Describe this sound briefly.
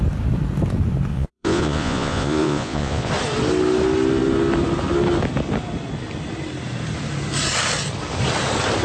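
Motorcycle engines running and revving in three short clips cut together.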